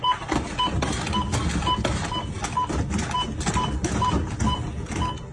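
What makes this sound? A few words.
barcode scanner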